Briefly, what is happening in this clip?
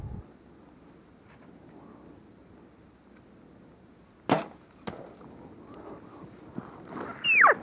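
A bull elk raking a pine tree with its antlers.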